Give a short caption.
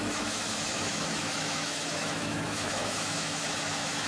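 Diesel engine of a Yulong XP-series mobile wood chipper running steadily under load.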